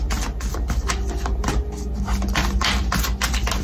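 An oracle card deck being shuffled by hand: a quick, irregular run of card clicks and slaps, with the sharpest snaps a little before three seconds in.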